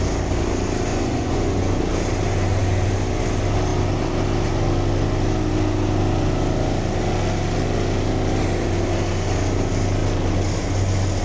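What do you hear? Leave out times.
Diesel engine and machinery of a Plasser dynamic track stabilizer running close by, with a steady low hum.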